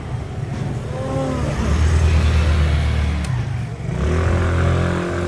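Motor scooters and a canopied three-wheeler passing close along a narrow, busy street, their motors giving a low drone. The drone swells twice, about one and a half seconds in and again near the end, as vehicles go by.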